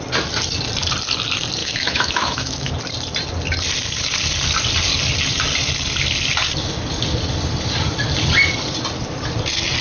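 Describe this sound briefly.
Restaurant dishwashing station: dishes and utensils clink and knock.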